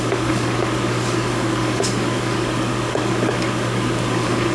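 Steady low hum of a running appliance, with a few faint light clicks scattered through it.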